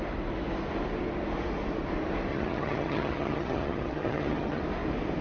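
New York City subway train running, a steady rumble with a constant low drone through it.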